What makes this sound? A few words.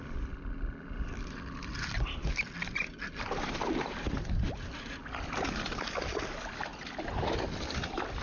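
boat motor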